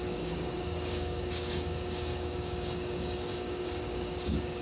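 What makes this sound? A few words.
safety razor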